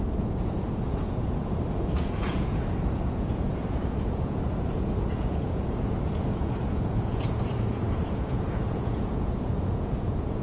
Berlin: Vermessungspunkt Maybachufer / Bürknerstraße - Klangvermessung Kreuzkölln ::: 03.11.2011 ::: 02:25